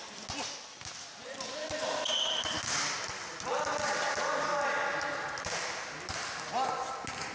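Basketball being dribbled on a sports hall floor: a series of sharp bounces, with voices talking through the second half.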